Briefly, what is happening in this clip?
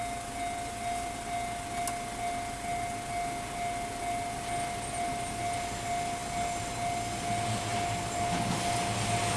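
Japanese level-crossing warning bell ringing steadily in a regular pulse.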